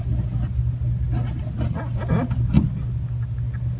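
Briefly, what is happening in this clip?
Savannah monitor lizard scrambling with a feeder mouse in its jaws over loose fibrous substrate: scattered scratchy rustles of claws and bedding.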